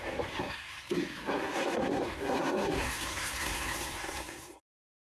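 Handling noises from a Philips air fryer drawer and a metal baking tin: light knocks and scrapes as the tin with the chicken is lifted out of the basket, with a sharp knock about two seconds in.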